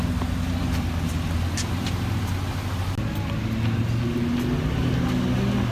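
Car engine running at low revs, its pitch drifting gently up and down, with a short click about one and a half seconds in.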